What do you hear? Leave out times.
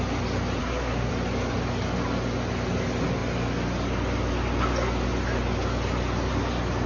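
Steady whir and hum of fish-room equipment: electric fans and aquarium pumps running together, with a constant low hum underneath and no distinct events.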